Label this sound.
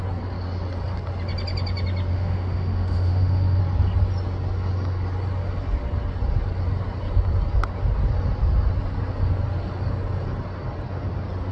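bird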